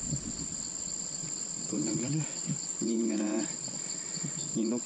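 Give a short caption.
Steady, unbroken high-pitched insect drone from the forest, two even tones held throughout.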